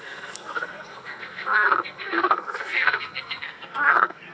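A chorus of frogs croaking: short rasping calls that follow one another every second or so and overlap.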